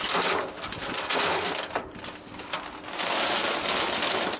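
New 10 mm galvanised short-link anchor chain being hauled hand over hand off a pile and over a metal gunwale, its links rattling and clattering in several surges. The rattle stops suddenly near the end.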